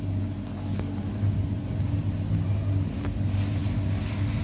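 Steady low machine hum with a couple of faint clicks.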